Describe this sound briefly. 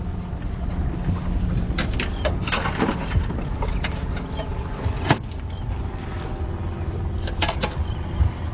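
Small fishing boat's outboard motor idling steadily under wind and water noise.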